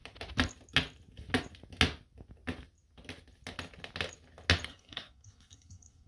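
A cat clawing a flat corrugated-cardboard scratcher in rough, rasping strokes, about three a second, stopping about five seconds in.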